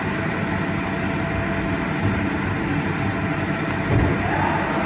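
Steady hum of workshop machinery with a few faint steady tones in it, and a soft thump about four seconds in.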